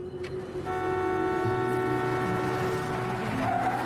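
Car horn held in one steady blast of nearly three seconds, starting about a second in, with a car's engine running underneath.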